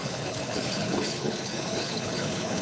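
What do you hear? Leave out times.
Blackpool Brush Car single-deck tram running past on street track, its motors humming and wheels rolling on the rails.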